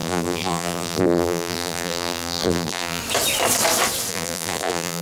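A hand rummaging through dry black soldier fly larvae in a plastic tub: faint, scattered rustles and scratches, thickest about two and a half to three and a half seconds in.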